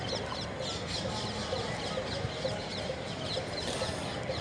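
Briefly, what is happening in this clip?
Many small birds chirping together: a dense run of short, quick, downward-sweeping notes over a steady low outdoor background noise.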